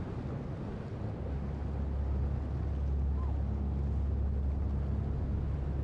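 A motorboat's engine runs steadily at speed, a low drone under the rush of spray and churned water from the hull, with wind noise on the microphone. The sound swells slightly in the middle as the boat passes.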